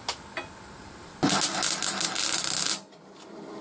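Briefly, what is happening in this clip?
Drill press boring a hole through steel angle iron.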